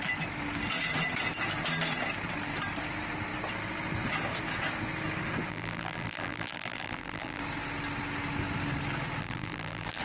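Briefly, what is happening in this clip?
Case 770 backhoe loader's diesel engine running steadily as the backhoe arm works, with a droning tone throughout. Scattered crunches and clicks of clods and stones sound as the bucket pushes loose soil back into a trench.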